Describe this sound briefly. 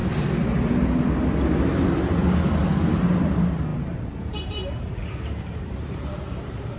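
City street traffic, with a vehicle passing close by.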